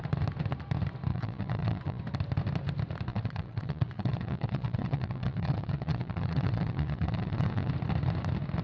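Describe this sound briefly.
Aerial fireworks finale barrage: shells bursting in rapid, overlapping succession, a dense run of sharp bangs and deep booms with no pause.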